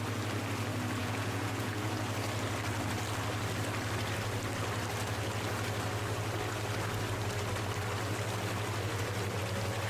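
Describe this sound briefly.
Steady rushing-water ambience, like a flowing stream, with a low constant hum and a few faint held tones underneath.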